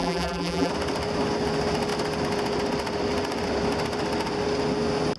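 Bus driving on a gravel road, heard from inside the cabin: loud, steady engine and road noise with a fast rattle and a steady whine. It cuts off abruptly near the end, leaving wind on the microphone.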